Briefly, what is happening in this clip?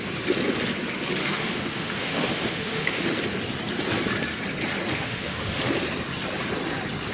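Continuous irregular sloshing and splashing of shallow water and soft mud as people move through a flooded field.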